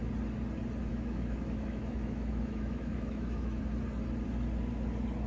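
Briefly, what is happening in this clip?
Steady hum of a running reef aquarium's equipment, with a low buzzing tone and no change throughout.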